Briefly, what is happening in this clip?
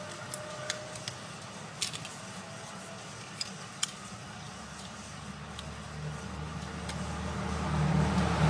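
Small sharp clicks of a keypad mobile phone's plastic housing and display being handled and fitted together, over a low steady hum.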